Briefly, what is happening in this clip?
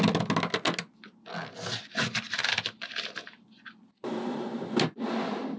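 Small magnetic balls clicking as they snap onto one another, in irregular runs of sharp clicks alternating with longer stretches of rapid rattling.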